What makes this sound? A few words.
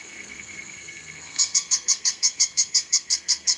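toy dog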